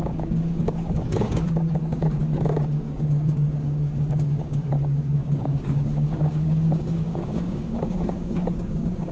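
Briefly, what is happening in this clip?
A road vehicle's engine running steadily while driving, over low road and wind rumble.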